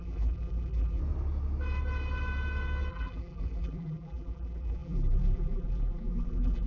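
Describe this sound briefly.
Bus engine rumbling steadily, heard from on board.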